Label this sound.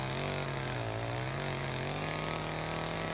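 chainsaw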